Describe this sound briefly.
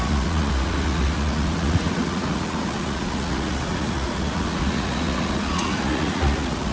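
Steady low hum and hiss of a store's aquarium aisle.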